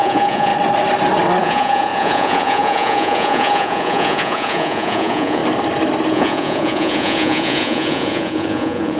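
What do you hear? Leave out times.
Whitcomb storage battery mine locomotive pulling away on narrow-gauge track: its electric traction motor and gearing whine over the clatter of steel wheels on the rails, after a few clicks as it starts.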